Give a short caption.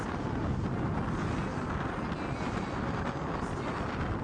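Loud wind noise on the microphone of a moving motorcycle, over the steady running of its engine and the road noise.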